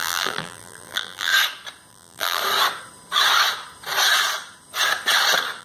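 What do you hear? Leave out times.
A machete blade drawn repeatedly through the built-in sharpener of its plastic sheath.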